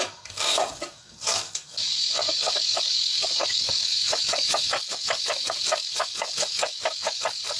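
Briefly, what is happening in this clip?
Kitchen knife slicing red onion and chopping parsley on a plastic cutting board.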